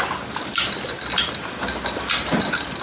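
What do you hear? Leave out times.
Eating at a table: a fork clinking and scraping on ceramic plates in short sharp clicks scattered throughout, with wet chewing and mouth sounds in between.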